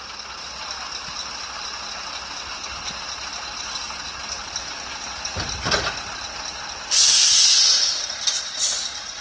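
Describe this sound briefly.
Compressed air hissing from a Scania 730 heavy-haul truck and lowboy trailer's air system: a few short hisses.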